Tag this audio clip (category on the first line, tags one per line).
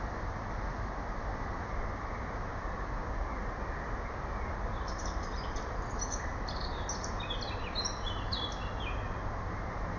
Soundscapes > Nature
nature
meadow
raspberry-pi
alice-holt-forest
natural-soundscape
phenological-recording
soundscape
field-recording